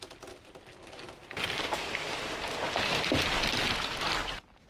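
A slender tree toppling through the surrounding branches and foliage: leaves and twigs rustle and swish for about three seconds, starting about one and a half seconds in, with a couple of sharp cracks, then stop abruptly.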